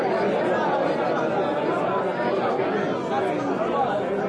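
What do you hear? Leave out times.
A roomful of people chatting at once: a steady hum of overlapping conversation, no single voice standing out.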